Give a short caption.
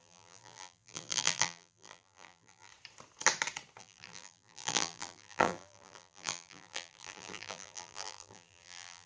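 Advent calendar packaging crinkling and tearing in irregular bursts as it is handled and opened.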